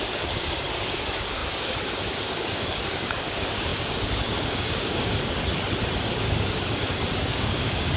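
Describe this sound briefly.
Waterfall, water rushing down over rocks in a steady, even rush.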